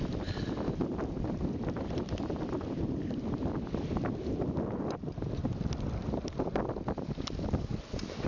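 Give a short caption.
Strong lake wind buffeting the microphone aboard a small sailboat under sail, a steady low rumbling rush.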